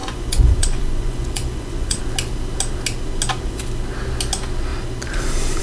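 A computer mouse clicking a dozen or more times at uneven intervals, quietly, with one soft low thump on the desk about half a second in.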